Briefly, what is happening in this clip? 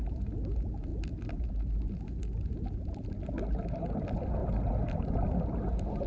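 Underwater sound.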